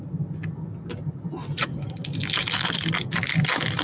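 Foil trading-card pack wrapper being torn open and crumpled: a few faint clicks, then from about halfway in a dense crinkling that grows loudest near the end.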